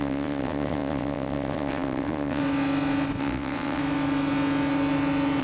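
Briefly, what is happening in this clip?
Fishing boat's engine running steadily, heard inside the wheelhouse as a constant drone.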